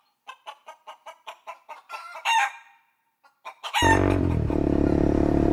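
A chicken clucking in a quick run of short calls, then giving two longer squawking calls. About four seconds in, the sound cuts abruptly to a Honda motorcycle's engine running steadily.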